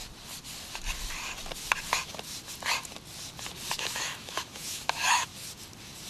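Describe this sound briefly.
A kitchen knife slicing raw meat on a wooden cutting board.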